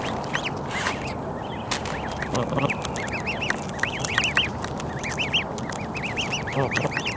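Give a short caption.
Canada goose goslings peeping.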